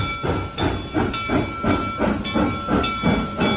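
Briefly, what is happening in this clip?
Large steam locomotive drawing slowly closer under steam.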